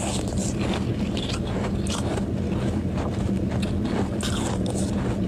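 Powdery freezer frost being bitten and chewed: a run of crisp, irregular crunches, over a steady low hum.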